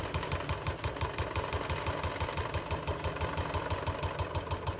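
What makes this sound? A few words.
hydraulic breaker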